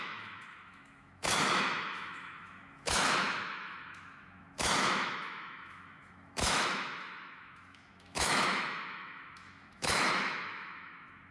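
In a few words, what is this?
air rifle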